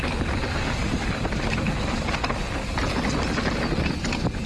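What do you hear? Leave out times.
Mountain bike running down a rough dirt and rock trail: tyre rumble and rattling of the bike, with wind buffeting the action camera's microphone.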